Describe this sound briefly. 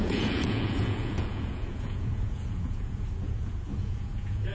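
Steady low rumble of a large indoor tennis hall.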